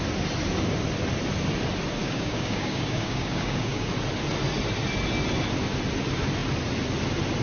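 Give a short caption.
Printing belt conveyor running: a steady, even noise from its motor and belt, with no rhythm or change in level.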